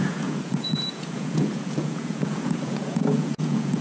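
Two short, high, steady beeps about three seconds apart, the first about a second in and the second near the end, over a low rumble and scattered light knocks.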